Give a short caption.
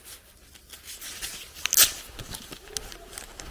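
Small birds chirp over a quiet outdoor background.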